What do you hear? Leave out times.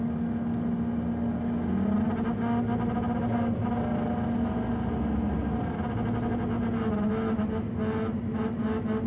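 Scania K230UB city bus heard from inside while driving.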